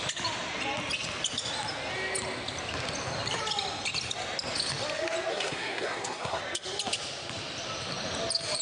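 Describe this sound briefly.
Basketball being dribbled and bouncing on a hardwood gym floor, repeated sharp knocks, under a steady mix of players' and spectators' voices echoing in a large hall.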